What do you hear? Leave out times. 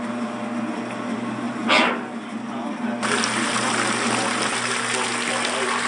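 Amana top-loading washing machine running with a steady motor hum.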